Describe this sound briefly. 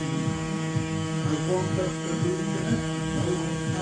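FK Irons Xion rotary pen tattoo machine running with a steady electric hum as the needle lines skin.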